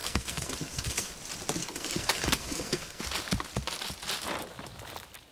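Korean pine cones shaken loose from the top of a tall Korean pine, falling and striking the ground and branches in a rapid, irregular string of knocks and thuds that thins out near the end.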